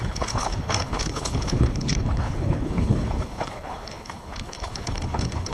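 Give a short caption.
Mountain bike descending a bumpy dirt trail: wind buffeting the microphone with a low rumble, over a constant rattle and knocking of the bike and tyres across the rough ground.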